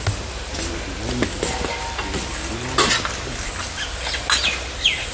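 Birds chirping outdoors, including two short falling chirps near the end, with three sharp taps as dough balls are rolled between the palms and set on a wooden table.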